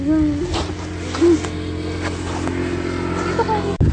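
Brief, high-pitched vocal sounds from a young child, near the start and again about one and a half seconds in, over a steady low rumble with a few light clicks.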